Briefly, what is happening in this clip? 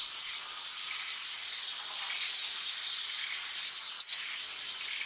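Tropical treetop ambience.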